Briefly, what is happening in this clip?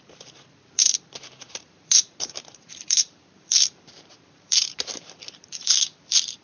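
Coins clinking.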